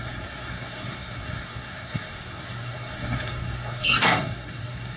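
A Ford sanitation truck's engine idling steadily, and about four seconds in the metal hatch lid on its collection body is slammed shut with one loud, ringing metal clang.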